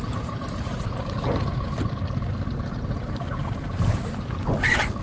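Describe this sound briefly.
Ambient sound aboard a small jet-sled boat on calm sea.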